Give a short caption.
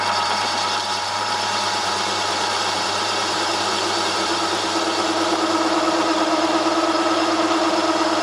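Homemade metal lathe running while its turning tool cuts the spinning metal workpiece: a steady machine hum with cutting hiss.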